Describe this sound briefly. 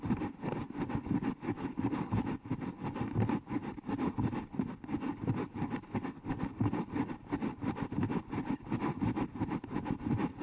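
Wind rushing and buffeting over a handheld YI 4K+ action camera's microphone while running, with a dense stream of irregular knocks as the camera jostles with each stride.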